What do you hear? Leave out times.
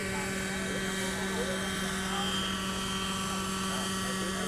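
Radio-controlled model helicopter's glow engine and main rotor running steadily: a constant, high-pitched drone made of several steady tones. Some of the upper tones rise and fall in pitch as the helicopter moves about.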